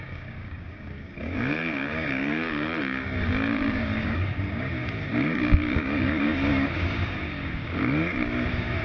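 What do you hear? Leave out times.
Suzuki 450 motocross bike's four-stroke single-cylinder engine heard on board, its pitch rising and falling again and again as the rider opens the throttle, shifts and rolls off around the track.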